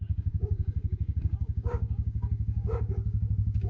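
ATV engine idling, a steady low pulsing of about a dozen beats a second.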